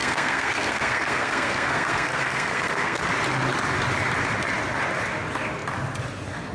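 Audience applauding, the dense clapping holding steady and then dying away over the last couple of seconds.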